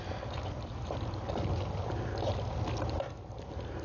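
Wooden spatula stirring chicken in a cornstarch-thickened sauce in a pan: a steady wet stirring noise with a few light knocks of the spatula against the pan, the sharpest a little past three seconds.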